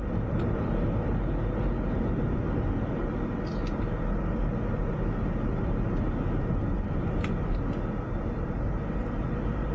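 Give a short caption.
A car driving at a steady pace: a continuous low rumble of engine and road noise, with a few faint ticks scattered through it.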